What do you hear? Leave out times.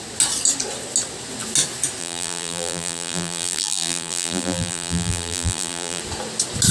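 A metal spoon and fork clinking and scraping against a ceramic soup bowl while eating: irregular light clinks.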